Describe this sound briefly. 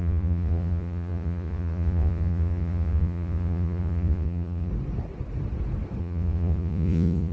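Steady road and engine noise inside a moving car's cabin at cruising speed.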